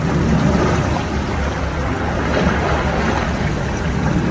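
Steady shoreline ambience: a soft, even wash of water with a constant low rumble of wind on the microphone.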